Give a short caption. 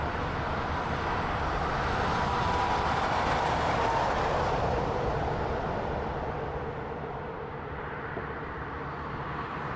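Street traffic: several cars pass one after another, each a swell of tyre and engine noise that rises and fades over a steady traffic hum.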